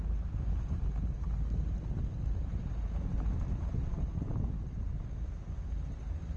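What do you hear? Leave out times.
Dacia Duster rolling over a rocky dirt track: a steady low rumble of tyres and wind on the outside-mounted microphone, with gravel and small stones crunching and crackling under the wheels.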